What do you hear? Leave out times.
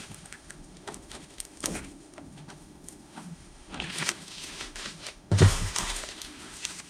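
Hands squishing and kneading a large glitter slime: wet crackling and popping as trapped air pockets burst under the fingers.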